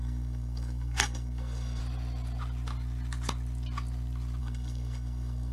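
Small cosmetics box being opened by hand: a sharp click about a second in, another about three seconds in, and a few faint ticks of packaging between, over a steady low hum.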